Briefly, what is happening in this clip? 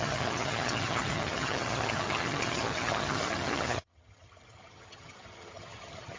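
Steady rush of running water.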